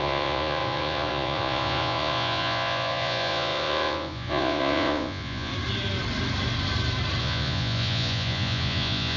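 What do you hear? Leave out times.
Air horn of a Florida East Coast freight train led by GE ES44C4 locomotives, blowing a series of long and short blasts for the grade crossing and growing louder as it nears.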